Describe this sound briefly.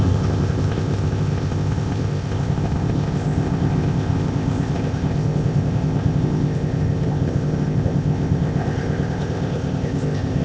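Mercedes-Benz Citaro Facelift city bus heard from inside the passenger cabin: its diesel engine running steadily with a low hum as the bus drives at low speed.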